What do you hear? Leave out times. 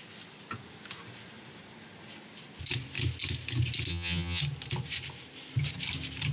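A 6-ton hydraulic shop press being worked to press a new front wheel bearing into its hub carrier.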